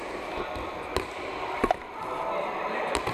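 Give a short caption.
Balls being set and caught by several pairs at once: irregular slaps of ball on hands and bounces on the floor in a large sports hall, over a background murmur of voices.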